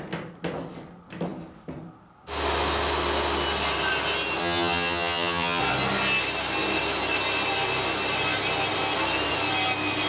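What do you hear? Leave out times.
Makita table saw running and ripping MDF board, a steady loud whir of motor and blade cutting through the fibreboard.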